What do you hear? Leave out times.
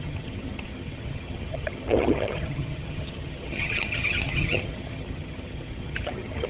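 Water lapping against a small boat, with a low rumble of wind and handling on the microphone. There are a few knocks and three short higher bursts.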